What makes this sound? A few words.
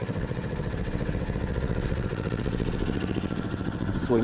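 motorcycle engine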